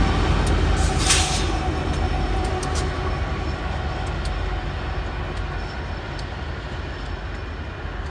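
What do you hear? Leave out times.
Trailing pair of Union Pacific diesel locomotives rumbling past and fading into the distance.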